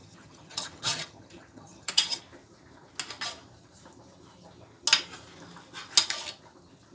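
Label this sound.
spoon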